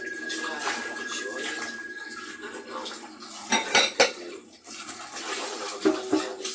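Washing up at a kitchen sink: glass and ceramic bowls clinking and knocking against each other over running water. Two sharp knocks a little after three and a half seconds in are the loudest, with a few more clinks near the end.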